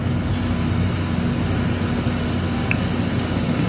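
Steady low background hum, like a distant engine running.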